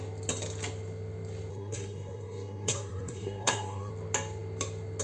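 A spoon clinking and scraping against a stainless steel bowl while stirring chunky karonda and green chilli pickle. The clicks are irregular, coming every half second to a second.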